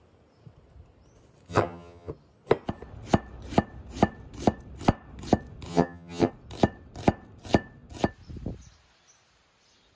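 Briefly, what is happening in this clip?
Kitchen knife slicing a peeled onion on a wooden cutting board.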